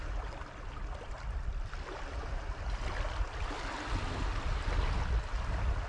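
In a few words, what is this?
water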